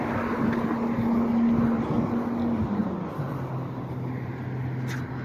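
A heavy trash truck's diesel engine hums at a raised, steady speed, then drops to a lower steady speed about two and a half seconds in.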